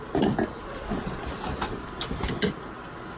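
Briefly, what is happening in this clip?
Eating utensils clicking and tapping against a dish of noodles, in scattered clicks.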